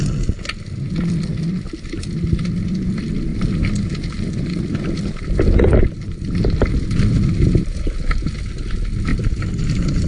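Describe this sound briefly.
Water gurgling and sloshing around a spearfisher swimming at the surface.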